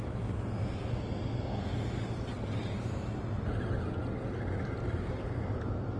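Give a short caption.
Steady low outdoor rumble, with a few sharp clicks from a spinning rod and reel being cast and retrieved.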